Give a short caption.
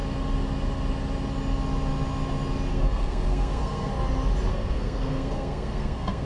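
Cat 316E hydraulic excavator's diesel engine and hydraulics running under load, heard from inside the cab as the bucket digs and swings.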